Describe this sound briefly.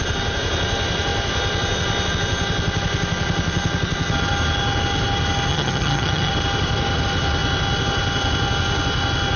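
Loud, steady cabin noise of a CH-47 Chinook helicopter in flight: a high whine of several steady tones from its transmissions over a low rumble.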